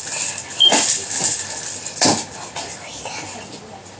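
A hand squeezing and pressing fluffy slime in a clear plastic tub, with two sharp clicks about a second and a half apart.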